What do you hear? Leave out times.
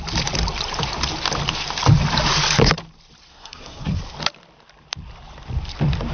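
Water splashing and sloshing against a kayak on a choppy sea, with wind rumbling on the microphone.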